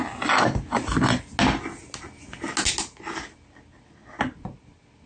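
Metallic clicks and scrapes of a Pietta 1851 Navy cap-and-ball revolver's steel action worked by hand: the hammer is drawn back to full cock, turning the cylinder. The clicks come irregularly, the loudest about one and a half seconds in, a quick cluster about a second later, and two softer clicks near the end.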